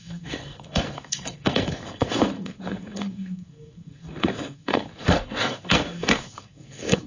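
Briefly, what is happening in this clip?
Plastic DVD cases and discs being handled: a run of sharp irregular clicks, taps and rustles.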